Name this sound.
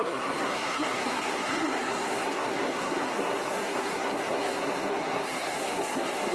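passenger train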